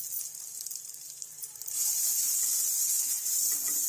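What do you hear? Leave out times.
Ginger paste sizzling in a hot nonstick frying pan.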